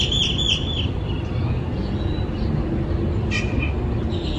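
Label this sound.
bird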